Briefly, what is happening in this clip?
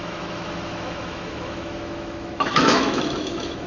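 A truck engine running with a steady hum.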